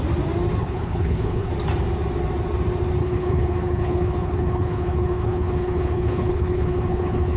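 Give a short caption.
Inside a Scania L113CRL bus: a steady low rumble.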